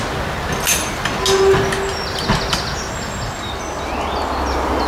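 A British Rail Class 108 diesel multiple unit running over the track, its wheels clicking sharply over rail joints several times in the first three seconds above a low rumble, with a brief steady tone about one and a half seconds in. Birds chirp faintly near the end.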